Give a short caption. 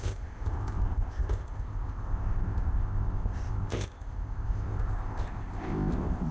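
BMX bike rolling over stone paving slabs, with a steady rumble of wind and tyres on the microphone and the bike's parts rattling and clanking at irregular moments as it crosses the joints.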